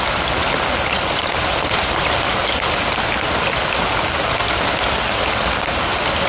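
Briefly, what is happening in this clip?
Steady, soft rain: an even hiss with scattered sharp drop ticks and drips.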